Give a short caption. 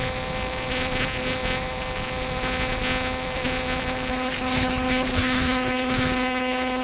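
Aircraft engine running steadily at one unchanging pitch, heard close up on board, with a rushing hiss of airflow over the microphone that swells and fades.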